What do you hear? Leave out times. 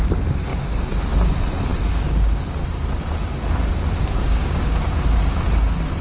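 Dacia Duster driving slowly along a loose gravel track, heard from a microphone on the outside of the body: steady wind buffeting on the microphone and a low rumble of the car, with tyres crackling over stones.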